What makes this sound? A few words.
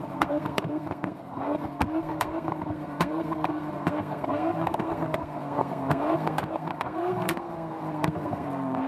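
car engine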